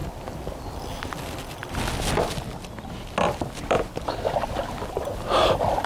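Sharp knocks and scuffs on a bass boat's deck as the angler kneels down while playing a hooked bass, several between about two and three and a half seconds in, then a couple of short rustling bursts near the end.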